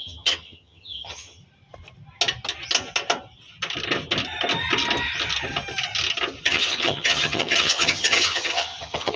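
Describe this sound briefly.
Hand tools working on the bolts of a Suzuki Carry's lower suspension arm.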